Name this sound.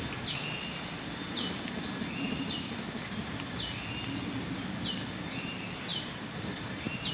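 animal call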